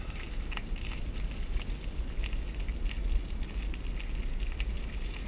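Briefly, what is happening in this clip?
Cannondale bicycle rolling along a leaf-strewn dirt trail: tyre noise with scattered clicks and rattles from the bike, over a steady low wind rumble on the camera microphone.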